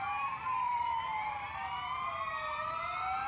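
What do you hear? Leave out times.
Emergency vehicle sirens from fire brigade vehicles.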